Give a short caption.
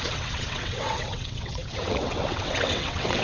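Water splashing and sloshing in a muddy rain puddle as dogs run and wade through it.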